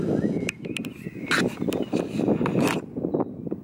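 Wind buffeting an outdoor camera microphone, a steady rough rumble, with several sharp clicks or knocks scattered through it.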